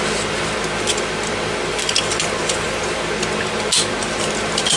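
A few light clicks and taps of a blue plastic hard-drive caddy being handled and snapped onto a hard drive, the loudest about four seconds in, over faint steady background hum.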